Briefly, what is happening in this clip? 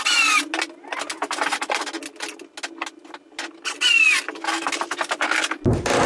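Power screwdriver driving screws through metal offset clips into a wooden picture frame. There are five short runs, each with a whine that drops in pitch, with small handling clicks between them.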